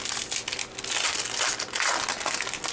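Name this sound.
card pack wrapper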